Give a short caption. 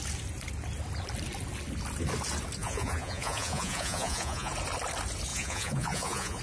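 Shallow pond water splashing and sloshing as a child wades through it and dips an aluminium pot, in irregular splashes.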